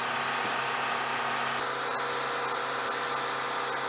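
Steady hum and hiss of running machinery on an airfield flight line. The high hiss grows brighter about two seconds in.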